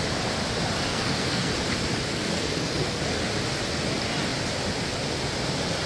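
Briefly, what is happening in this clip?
Waterfall cascading over rock: a steady, even rushing of water.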